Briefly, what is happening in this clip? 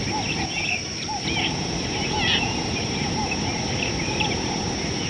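A chorus of small birds chirping and calling, short calls overlapping throughout, over a steady high-pitched drone.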